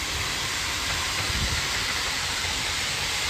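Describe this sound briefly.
Oxyfuel cutting torch on a CNC flame cutting machine hissing steadily as it preheats and pierces thick steel plate.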